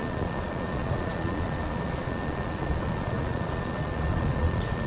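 Evening insect chorus: a steady high-pitched trill, with a second insect chirping above it in short pulses about twice a second.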